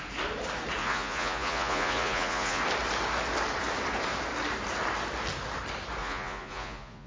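Audience applauding, the clapping dying away about six and a half seconds in.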